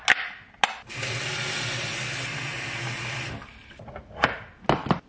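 Water running from the kitchen tap into the plastic reservoir of a cat water fountain for about two and a half seconds, a steady rush with a low hum. Sharp plastic clicks and knocks come just before and near the end as the fountain's parts are handled and fitted together.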